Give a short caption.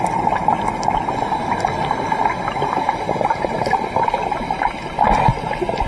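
Scuba diver's breathing through a regulator, recorded underwater.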